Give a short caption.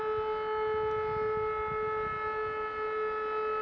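Several E57 electromechanical motor sirens sounding the German all-clear (Entwarnung) signal: one steady, unbroken tone held at a constant pitch, not rising and falling. Sirens at slightly different pitches overlap.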